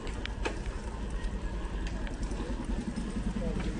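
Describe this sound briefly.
Street ambience.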